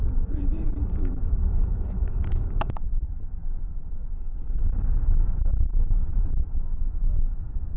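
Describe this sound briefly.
Car cabin noise from inside a moving car: a steady, loud low rumble of road and engine noise, with indistinct voices now and then.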